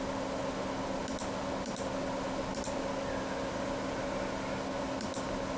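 Computer mouse button clicked four times, each a quick double click of press and release: three about a second apart, then a longer pause before the last, over a faint steady hum.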